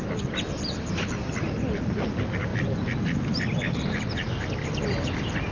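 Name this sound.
birds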